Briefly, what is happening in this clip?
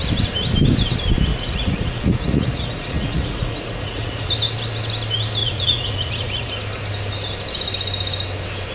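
Several songbirds singing and chirping.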